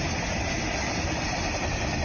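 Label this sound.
freight train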